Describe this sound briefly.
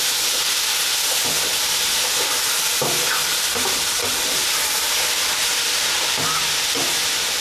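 Crawfish and fish sizzling in a large stainless steel pot.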